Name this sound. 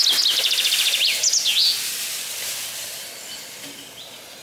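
bird, toilet tank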